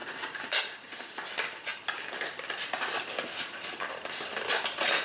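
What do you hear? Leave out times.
Cardboard packaging of a konjac sponge being handled and opened by hand.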